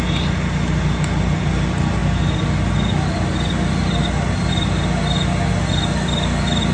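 Steady low outdoor rumble with a cricket chirping in a steady rhythm, about two to three high chirps a second, from about two and a half seconds in.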